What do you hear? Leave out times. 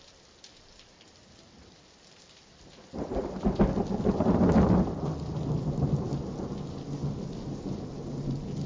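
Thunderstorm with steady rain.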